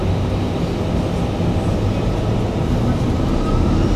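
Airbus A320 jet engines heard from the cabin over the wing: a steady low rumble as the aircraft rolls onto the runway, growing louder over the last second with a faint rising whine as thrust comes up for takeoff.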